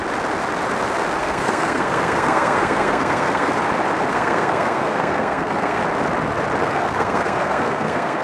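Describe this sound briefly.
Steady wind rush over a helmet-mounted camera on a sport motorcycle riding at highway speed, with the bike's running engine buried under it.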